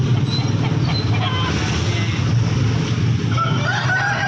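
Steady rumble of road traffic, with roosters calling over it; one long, drawn-out call starts about three and a half seconds in.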